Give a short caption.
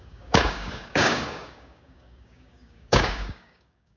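Armscor .45 ACP pistol firing.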